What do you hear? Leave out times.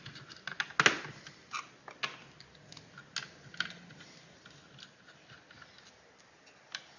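Light clicks and taps of hands handling the opened plastic housing and circuit boards of a portable video magnifier, scattered through.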